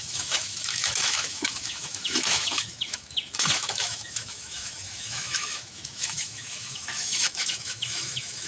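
A blade chopping into bamboo shoots: four sharp strikes a little over a second apart, the loudest about three and a half seconds in. Crackling and rustling of dry bamboo leaf litter follows.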